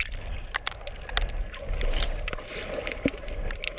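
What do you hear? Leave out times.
Water and bubbles moving around an underwater camera as the swimmer moves, heard muffled through the camera housing.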